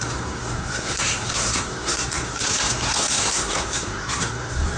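Baking paper crinkling and crackling in quick, irregular little bursts as hands press and spread a ball of pide dough on it. The crackles are busiest in the middle and thin out near the end.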